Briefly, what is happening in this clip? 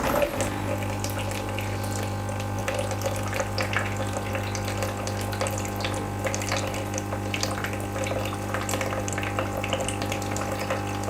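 Bosch Tassimo Style coffee machine running its first water-only cleaning cycle: a faint, steady mechanical buzz that sounds like roadworks.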